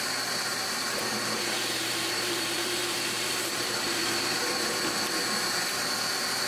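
Drill press running steadily with a constant high whine, a 1-inch Forstner bit boring into a cherry board.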